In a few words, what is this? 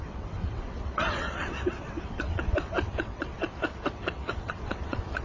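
laughter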